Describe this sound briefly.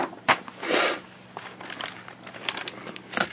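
Handling noise as a hardcover picture book is moved about and opened to its first page.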